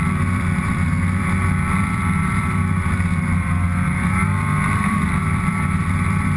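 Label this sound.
snowmobile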